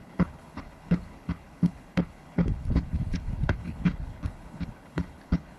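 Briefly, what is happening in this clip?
Sledgehammer striking a rubber tractor tire over and over.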